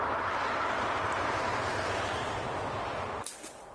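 Steady rush of motorway traffic, mostly tyre noise, swelling slightly as vehicles pass. It cuts off abruptly about three and a half seconds in, leaving quieter outdoor background.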